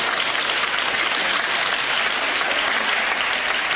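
Loud, steady audience applause at the end of a figure-skating pairs program.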